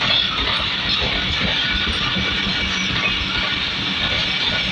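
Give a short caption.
Passenger coaches of an arriving train rolling past on the rails: a steady rumble and hiss of steel wheels, with scattered clicks as the wheels cross rail joints.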